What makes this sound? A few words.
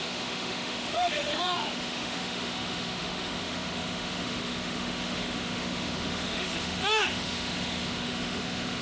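airplane engine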